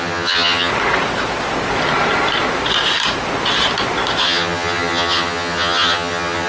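Small metal clicks and scrapes as the steel parts of a rebuildable dripper atomiser are handled and its deck is fitted and twisted onto a box mod. A sharp click about half a second in is the loudest, followed by a run of lighter clicks and short scrapes.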